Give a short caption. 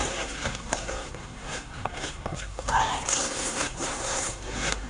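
Close-miked biting and chewing of a frozen white dome-shaped treat, with many quick crunches and crackles.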